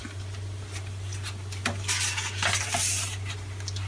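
A page of a hardcover picture book being turned: faint paper rustling and a couple of soft ticks, loudest at about three seconds in, over a low steady hum.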